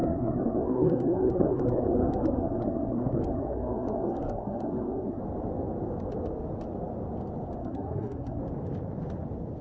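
Mitsubishi F-2 fighter's single turbofan jet engine heard from afar as the jet climbs away after takeoff. The jet noise is loudest in the first few seconds and then slowly fades as it recedes.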